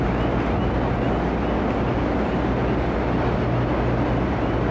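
Korail 311000-series electric train approaching on the line, a steady rumble and hiss with a low hum.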